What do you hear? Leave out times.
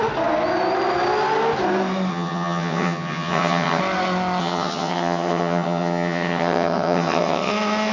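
Racing car engines working hard up a hillclimb course, each pitch climbing under full throttle and dropping back at every gear change. A Porsche 911 race car's flat-six comes first.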